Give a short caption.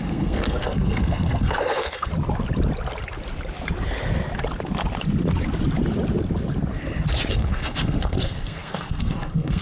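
Wind rumbling on the microphone over small waves lapping at the shore.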